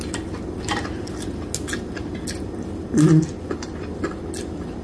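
Eating by hand: scattered light clicks and rustles of fingers picking apart crisp fried dried fish (tuyo) and handling a paper plate, with some chewing.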